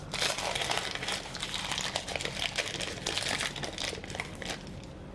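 Paper wrapper crinkling as it is peeled off a cold block of butter, a dense run of crackles that thins out about four seconds in.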